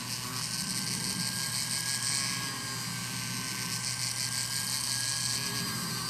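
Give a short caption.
Rotary tool running with a steady high whine, its sanding disc grinding a cloisonné enamel earring.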